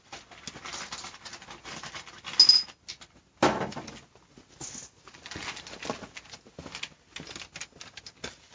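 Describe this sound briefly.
Metal hand tools and parts clinking and knocking at irregular intervals, a few of the strikes ringing briefly.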